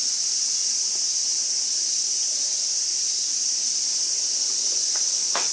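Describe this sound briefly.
Steady, high-pitched chorus of insects droning without a break.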